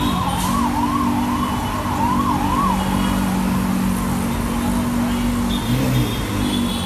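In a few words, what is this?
car engine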